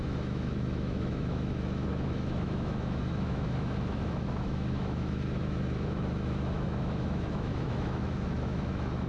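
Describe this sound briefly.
Royal Enfield Interceptor motorcycle's parallel-twin engine running at a steady, unchanging speed.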